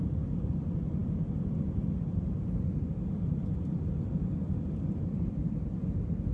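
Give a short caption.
Airbus A319 jet engines and runway rumble heard inside the cabin over the wing, as the airliner rolls along the runway.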